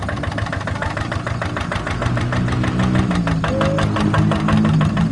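Single-cylinder diesel engine of a two-wheel hand tractor running with a fast, even knocking beat.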